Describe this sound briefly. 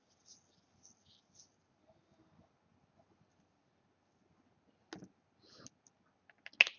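Wet, curly human-hair wig being worked through by fingers with a curl-styling cream, giving faint scattered crackles and clicks of hair and long nails.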